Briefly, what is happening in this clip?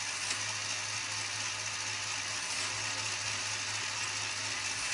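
Lego Technic three-speed automatic gearbox driven by a Powered Up XL motor, running: plastic gears whirring over a steady motor hum.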